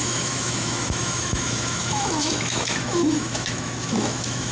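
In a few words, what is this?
RC car motor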